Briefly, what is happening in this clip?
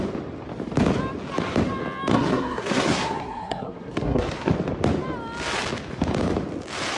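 Fireworks going off in quick succession: a dense run of bangs and crackles. Over them come many short, high calls that rise and fall, from people.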